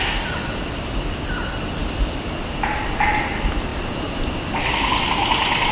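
Forest ambience: birds chirping in short runs, with a buzzing, insect-like chorus that starts and stops every second or so over a low background hiss.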